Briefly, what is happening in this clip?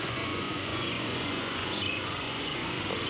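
Steady outdoor background hiss, strongest in the upper range.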